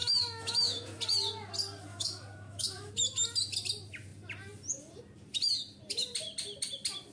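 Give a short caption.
Caged long-tailed shrike singing.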